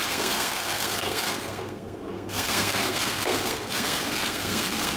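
Thin plastic bag rustling and crinkling in irregular handfuls while a lump of jaggery is handled and unwrapped, with a brief lull about two seconds in.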